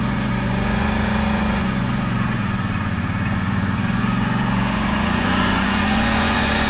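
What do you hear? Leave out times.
ATV engine running as the quad is ridden along a dirt trail, its pitch rising and falling with the throttle.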